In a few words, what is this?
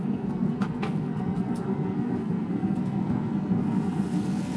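grill sizzle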